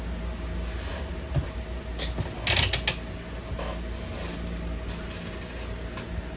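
A brief clatter of small tools being handled on a workbench, a quick run of clicks and rattles about one and a half to two and a half seconds in, over a steady electrical hum.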